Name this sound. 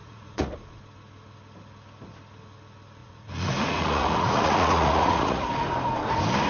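car engine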